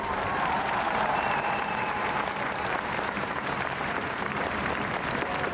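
Audience applauding steadily after the aria's last chord, with a few voices calling out in the first couple of seconds.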